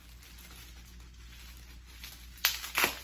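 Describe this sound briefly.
Plastic packaging crinkling as a bubble-wrapped potted plant in a plastic bag is handled.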